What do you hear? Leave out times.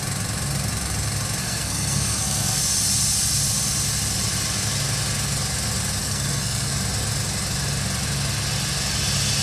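Tormach PCNC 440 mill's spindle running a Tormach Superfly fly cutter on a very light final surfacing pass across brass bar.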